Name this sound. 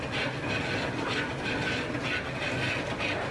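lathe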